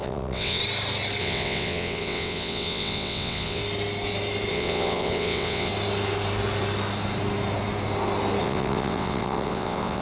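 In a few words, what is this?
quadcopter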